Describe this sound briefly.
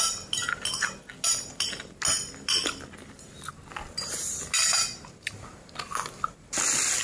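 Close-up eating by hand.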